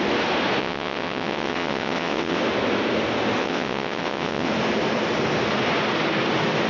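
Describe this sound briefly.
Creek water running and splashing down a slot canyon, a steady rushing sound.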